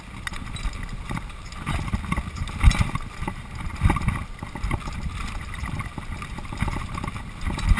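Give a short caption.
Mountain bike rolling fast down a dirt singletrack: tyres running over dirt with irregular rattles and knocks from bumps.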